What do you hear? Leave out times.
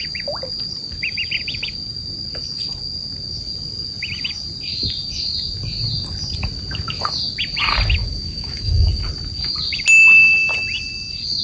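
Ducklings peeping in short, scattered chirps over a steady high-pitched insect trill.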